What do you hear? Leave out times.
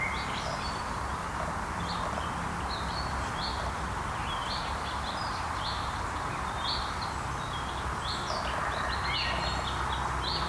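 Woodland birdsong.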